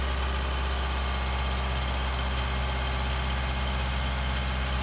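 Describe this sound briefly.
Kubota M7040 tractor's four-cylinder diesel engine idling steadily.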